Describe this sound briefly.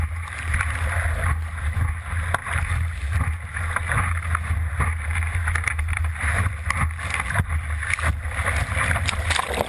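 Water rushing and splashing against a surfboard, picked up close by a GoPro mounted on the board.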